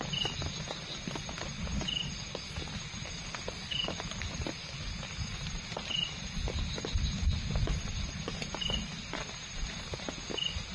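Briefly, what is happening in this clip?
Night forest ambience: a steady high insect drone.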